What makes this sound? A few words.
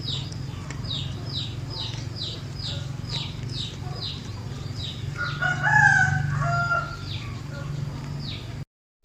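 rooster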